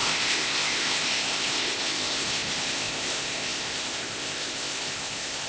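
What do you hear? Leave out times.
A motor engine running steadily nearby.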